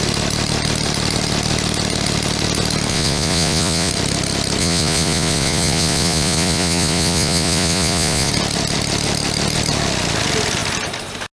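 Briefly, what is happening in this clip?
Home-built 60 cm³ three-cylinder model engine, built after a large ship's diesel, running steadily with a fast, even beat of firing strokes.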